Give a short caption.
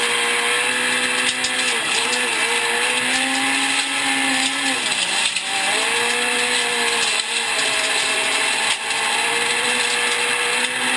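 Peugeot 208 R2 rally car's 1.6-litre four-cylinder engine heard from inside the cabin, revving hard at full stage pace: the pitch climbs and drops sharply at each gear change, again and again, with deeper dips where it brakes and downshifts. Gravel and tyre noise runs underneath.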